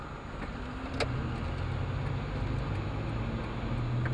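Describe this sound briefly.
Car engine running with road noise, heard from inside the cabin through a dashcam microphone as the car moves slowly.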